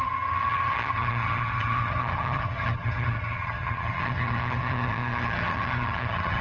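Touring race car's engine heard from inside the cockpit, running hard under acceleration with its pitch slowly rising. Near the end the sound cuts abruptly to a different car's engine note, lower in pitch.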